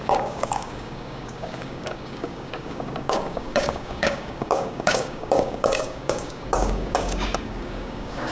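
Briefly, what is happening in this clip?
Knife chopping on a cutting board.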